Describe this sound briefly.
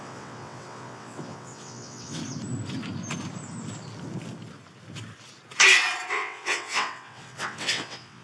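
Galvanised steel field gate being unlatched, swung and shut.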